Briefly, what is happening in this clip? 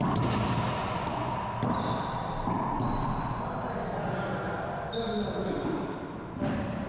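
Racquetball play in an enclosed court: repeated sharp, echoing hits of the ball off racquets and walls, with short high squeaks of sneakers on the hardwood floor between them.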